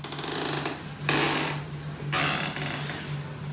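A fingertip scraping through a tray of dry coloured sand as it traces letters: soft scratchy rustles in several strokes with short pauses between them, over a steady low hum.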